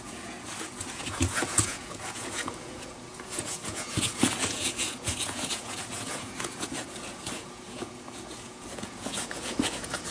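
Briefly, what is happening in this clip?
Fingers rubbing moisturizing cream into the leather palm lining of a Zett custom infielder's baseball glove: an irregular scratchy rubbing of skin on leather, with scattered small knocks and clicks as the glove is handled.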